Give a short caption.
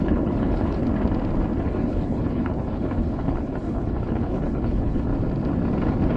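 Falcon 9 first stage, nine Merlin 1D engines, giving a steady, deep roar during ascent about half a minute after liftoff.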